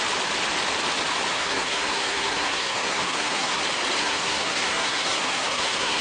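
Small waterfall splashing down over rocks close by: a steady, even rush of falling water.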